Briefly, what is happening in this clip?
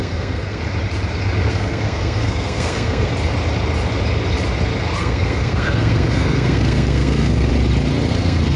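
Street traffic.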